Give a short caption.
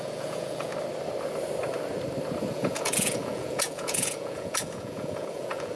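Kirkness oil engine, a small stationary engine, running with a steady mechanical clatter.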